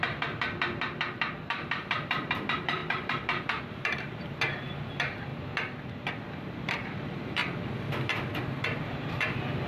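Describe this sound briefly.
Flat metal spatula blades chopping mutton mince on a hot iron tawa, knocking sharply against the griddle in the takatak rhythm.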